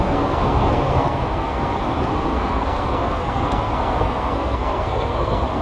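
Steady rumble of traffic on the highway overpass overhead, a continuous low noise without distinct passes or impacts.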